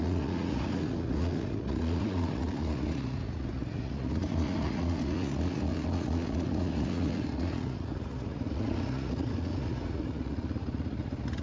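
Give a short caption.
Yamaha Raptor 700 ATV's single-cylinder four-stroke engine running on the move, its pitch rising and falling again and again as it is revved up and let off.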